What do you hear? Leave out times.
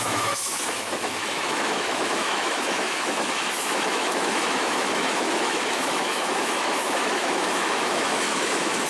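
Passenger coaches of a diesel-hauled train rolling past close by at speed: a loud, steady rush of wheels on rail with occasional clacks over rail joints.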